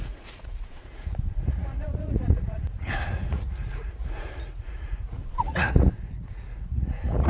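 Steady low rumble of wind buffeting a body-worn camera's microphone, with brief indistinct voices and a short louder sound a little past five seconds in.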